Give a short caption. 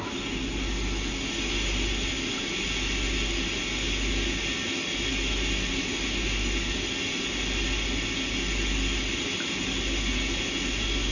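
Diesel fuel being poured from a bottle into the generator's fuel filter housing to refill it after a filter change.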